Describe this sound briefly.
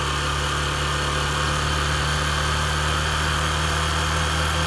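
Motorcycle engine running as the bike pulls away and rides along.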